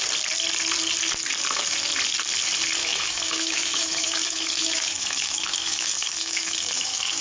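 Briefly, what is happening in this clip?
Breaded chicken pieces deep-frying in hot oil, a steady, dense crackle and sizzle of bubbling oil.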